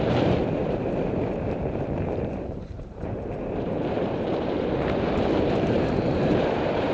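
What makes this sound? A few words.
wind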